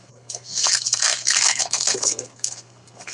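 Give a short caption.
Hands opening a cardboard hockey-card blaster box and handling its foil card packs: cardboard scraping and packs crinkling and rustling in irregular bursts, with a faint low hum underneath.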